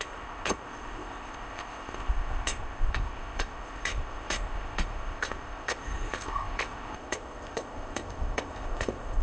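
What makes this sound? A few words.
hammering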